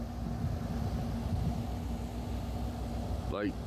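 A steady low machine hum with one constant tone, running under a pause in speech.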